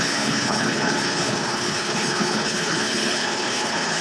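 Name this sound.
engine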